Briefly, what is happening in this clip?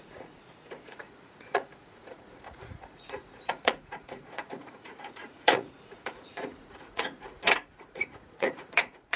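Aviation tin snips cutting the sheet-metal rain gutter to enlarge a downspout hole.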